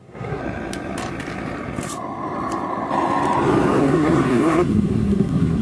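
Forced-air propane burner of a fire brick foundry furnace starting up and running, a steady rushing sound that comes on just after the start and grows louder about three seconds in, turning duller near five seconds in. A few sharp clicks sound in the first three seconds.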